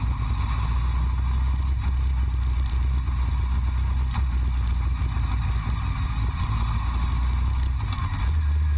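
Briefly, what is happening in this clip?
Steady rush of wind buffeting a camera microphone on a moving Honda CBR600F4i sport bike, a heavy low rumble, with the bike's engine running steadily beneath it.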